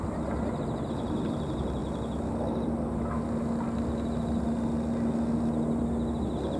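Outdoor background noise: a steady low hum with a faint, rapid, high-pitched chirring that comes and goes.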